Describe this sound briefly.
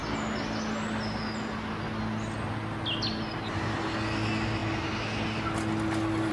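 City street ambience.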